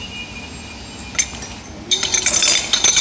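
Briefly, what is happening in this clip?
Sharp metallic clinks of steel pipe sections and thin spacer rods being set together on a steel bench to fit up a pipe joint for tack welding.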